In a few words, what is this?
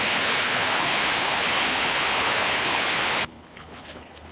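wind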